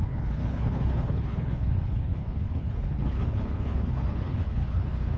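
Motorbike engines running at low speed in slow, crowded street traffic: a steady low rumble.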